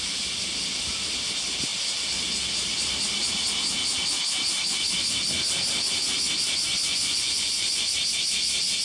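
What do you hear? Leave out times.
High-pitched insect chorus: a steady, shrill drone with a fast, even pulse.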